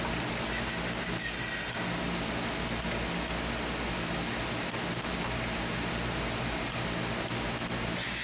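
Amiga 2000 computer running with a steady low hum, with scattered light clicks and two short scraping hisses, one about a second in and one near the end.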